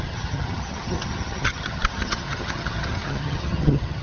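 Wind rumbling on the microphone, with a few light clicks around the middle and a brief vocal sound near the end.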